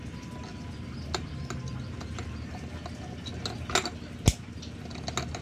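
Plastic bottles packed with steamed cracked corn being handled and shifted in a metal steamer pot: scattered clicks and knocks, with a sharp knock about four seconds in and a run of clicks near the end.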